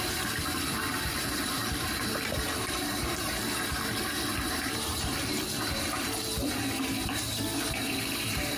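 Bathroom sink tap running, a thin stream of water splashing steadily into the basin, with a few faint small clicks.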